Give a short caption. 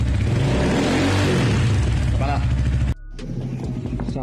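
Rusi Titan 250FI motorcycle engine running loud through an aftermarket slip-on exhaust and revved by hand at the throttle.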